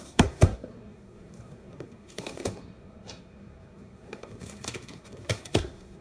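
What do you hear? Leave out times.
Savannah cat tearing at a cardboard box with her teeth and claws: about a dozen short, sharp rips and snaps of cardboard at irregular intervals, over a faint steady hum.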